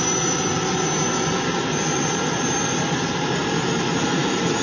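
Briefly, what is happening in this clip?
Jakadofsky Pro Turbine of a large RC scale EC-135 model helicopter running over a steady rushing noise.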